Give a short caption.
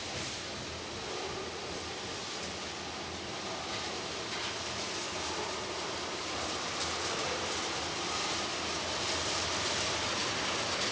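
Loaded ethanol tank cars of a freight train rolling past close by: a steady, loud rumble and clatter of steel wheels on the rails.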